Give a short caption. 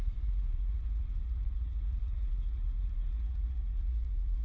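Fire apparatus diesel engine running steadily, a loud, deep, even rumble.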